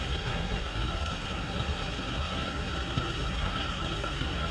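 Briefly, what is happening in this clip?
Motorcycle cruising steadily at highway speed on a wet road: a constant engine drone with a steady high whine over it, mixed with wind and road noise.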